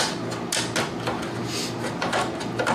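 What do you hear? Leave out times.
Irregular light clicks and taps as the top cover of a Popcorn Hour media player is fitted and its thumb screws are turned by hand, in small clusters.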